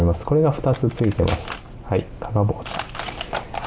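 Paper sachets of tea and drip coffee rustling and crinkling as they are handled in the hand, in short crackles about one and a half seconds in and again around three seconds.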